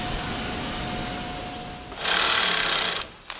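Industrial sewing machine stitching in one loud burst of about a second, starting a little past halfway, over background noise with a faint steady tone in the first half.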